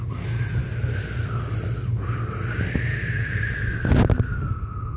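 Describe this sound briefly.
A person imitating a jet engine with their mouth.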